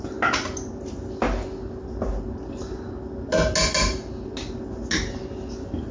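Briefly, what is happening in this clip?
Kitchen utensils clinking and knocking against a Dutch oven while clams are stirred into a pot of chowder.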